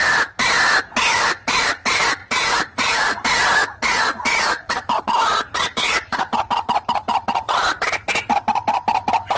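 White-breasted waterhen (ruak-ruak) calls from a bird-lure recording: loud, harsh repeated notes, about three a second and falling in pitch, that speed up to about five a second at a steadier pitch after about six seconds.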